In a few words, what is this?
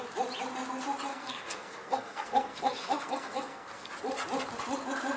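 dog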